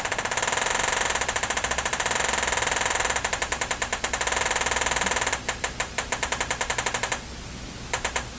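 Homemade metal detector's audio output, a rapid ticking whose rate and strength change as a bronze penny is moved near the search coil: the change in ticking signals the coin being detected. The ticks run fast for about five seconds, then come apart into separate ticks, drop out about seven seconds in, and return in short bursts near the end.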